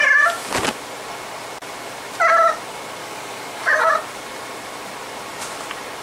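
A domestic cat giving three short meows, spaced about a second and a half apart, at an insect it has spotted on the window screen. A sharp click comes just after the first meow.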